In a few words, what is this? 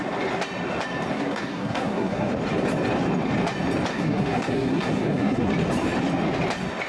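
diesel locomotive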